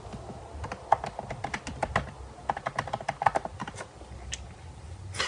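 Typing on a computer keyboard: quick, irregular runs of soft key clicks that thin out a little past three and a half seconds in. A short soft rush of noise near the end.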